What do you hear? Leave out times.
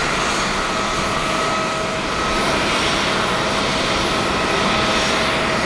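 Jet airliner engines running steadily: a constant wide rushing hum with several steady whine tones in it.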